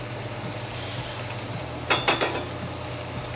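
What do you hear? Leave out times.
Noodles going into a hot carbon steel wok of crawfish and sauce.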